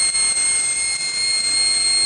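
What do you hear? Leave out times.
Small benchtop belt grinder running with a steady high-pitched whine while a steel hatchet edge is ground on the belt.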